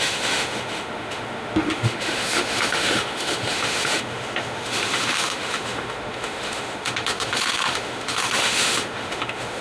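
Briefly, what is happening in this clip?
Plastic bubble wrap crinkling and crackling in irregular bursts as it is handled and cut open with a hobby knife.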